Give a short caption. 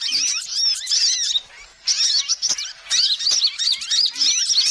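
Bird-lure recording of mixed sunbird calls: dense, rapid, high-pitched chirps and twitters, almost unbroken, with a couple of short pauses.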